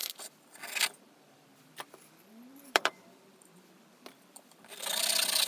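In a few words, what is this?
hand saw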